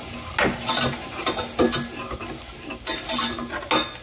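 Wire whisk stirring flour into melted butter in a stainless steel saucepan to start a roux, with irregular metal clinks and scrapes against the pan over a faint sizzle.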